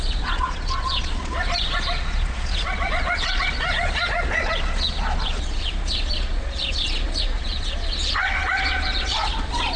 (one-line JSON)
{"title": "Pothières, France - Silo", "date": "2017-07-31 14:20:00", "description": "Near a big wheat silo, rain is trickling from a metallic wall. Just near, some small dogs are barking at every fly taking flight. Sparrows are singing.", "latitude": "47.92", "longitude": "4.52", "altitude": "196", "timezone": "Europe/Paris"}